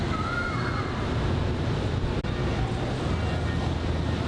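G scale model freight train running on the layout: a steady rumble of the wheels on the track, with a low hum.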